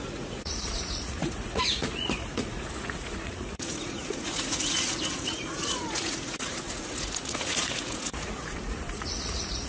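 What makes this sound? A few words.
bird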